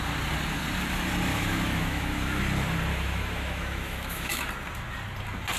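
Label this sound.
rumble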